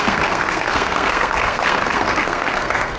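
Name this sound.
applause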